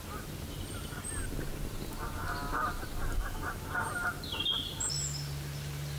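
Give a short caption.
Birds calling outdoors.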